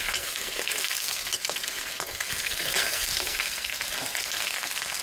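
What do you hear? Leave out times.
Pork frying in hot oil in a wok over a wood fire.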